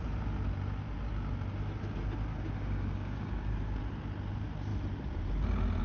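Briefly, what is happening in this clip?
Heavy diesel engine of earthmoving machinery running steadily.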